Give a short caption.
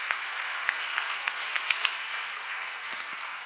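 Audience applauding.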